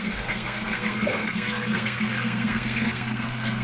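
Water running steadily from a tap or hose and splashing onto a wet brick washing platform, with a steady low hum underneath.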